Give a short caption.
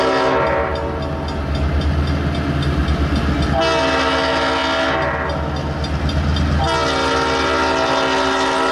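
Multi-chime horn of EMD GP9 diesel locomotive 222 sounding the grade-crossing signal as it approaches the crossing: two long blasts, one short and one long. The locomotive's diesel engine runs underneath.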